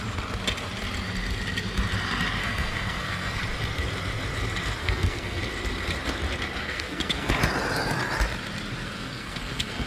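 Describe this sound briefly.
Model train running on its track, picked up by a camera riding on one of its wagons.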